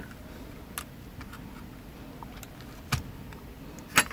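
Small clicks and taps from handling the opened Alpine 5313 cassette deck's tape mechanism, a few faint and three sharper, the loudest a sharp click near the end.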